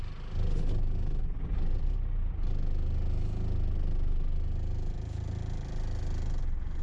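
Car engine running at low speed as the vehicle creeps forward into a warehouse, heard from inside the cabin as a steady low rumble.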